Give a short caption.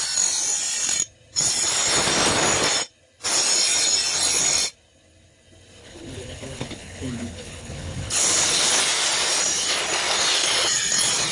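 Bench grinder wheel grinding the edge of a steel sickle blade: a loud, harsh hiss, broken by several sudden cuts and two quieter stretches.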